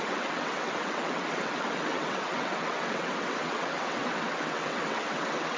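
Shallow, fast riffle of a trout river rushing over rocks, a steady even rush of water.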